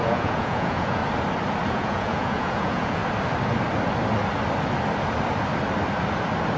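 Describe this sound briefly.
Steady rushing noise of tsunami floodwater surging through a pine forest and down a street.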